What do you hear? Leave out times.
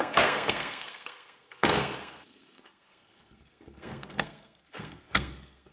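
Wooden panelled door being handled and fitted into a doorway: a series of wooden knocks and thuds as it bumps against the frame.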